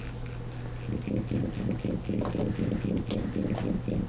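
Small wand massager's vibration motor running: a steady low hum that switches about a second in to a rapid pulsing mode of about six pulses a second. A single knock near the end.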